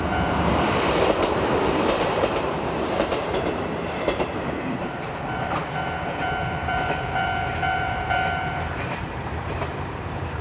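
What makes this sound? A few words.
train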